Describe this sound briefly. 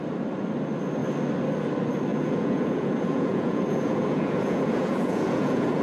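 Madrid Metro train approaching out of the tunnel and running into the station platform, its rumble growing steadily louder.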